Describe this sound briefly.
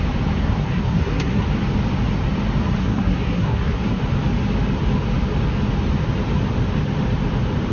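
Corn-harvesting farm machinery running steadily: an unbroken heavy engine drone with a faint steady whine over it.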